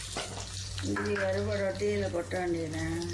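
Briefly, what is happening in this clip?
Hot fat sizzling steadily in a small tempering pan on a gas burner, with a couple of light clicks.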